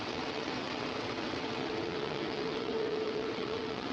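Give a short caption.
Perkins 4006-23TAG diesel generator engine running steadily after its injector timing has been set, a steady whine riding over the engine noise.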